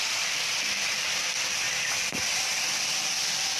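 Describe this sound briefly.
Beef with ginger-garlic paste and raw sliced onion sizzling in hot oil in a pan, a steady hiss.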